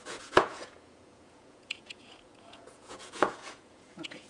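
Chef's knife cutting through eggplant and striking the cutting board: two sharp cuts about three seconds apart, with a few lighter knocks between them and near the end.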